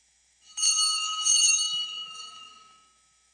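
Small altar bell struck twice, about a second apart, ringing clearly and fading out: the bell that marks the elevation of the consecrated host at Mass.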